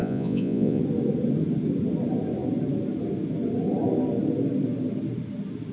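Two quick computer mouse clicks about half a second in, then a faint, steady low background hum.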